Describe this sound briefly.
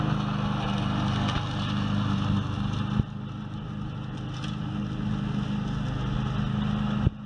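Ride-on lawn mower engine running steadily under load as it cuts grass, with the mower deck's whir.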